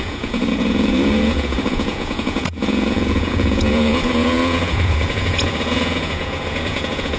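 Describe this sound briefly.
Dirt bike engine revving up and down as the throttle opens and closes on a rough trail.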